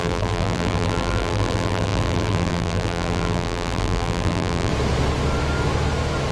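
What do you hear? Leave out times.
Inside a New Flyer Xcelsior XD40 transit bus under way: the rear-mounted Cummins ISL9 diesel engine running, with steady road and ventilation noise. A faint whine rises and falls several times.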